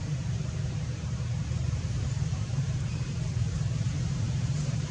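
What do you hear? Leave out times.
A steady low rumble throughout, with two short clicks.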